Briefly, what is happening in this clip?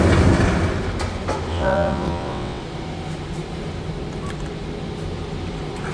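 Inside a 2012 KONE MonoSpace machine-room-less traction elevator car.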